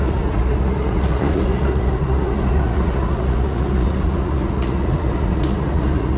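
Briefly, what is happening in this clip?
JR East E233-series Chuo Line Rapid electric train running, heard from inside the car.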